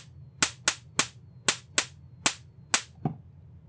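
Cheap '1000 KV' high-voltage arc generator module firing sparks across its air gap: nine sharp snaps at irregular spacing, about two or three a second, the last one weaker. Its bench supply is current-limiting at about one volt while it runs.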